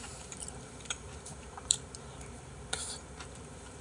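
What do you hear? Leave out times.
Close-up eating of abalone rice porridge from a metal spoon: chewing and mouth sounds with scattered small clicks.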